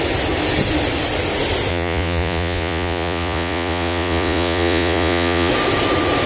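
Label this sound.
freight train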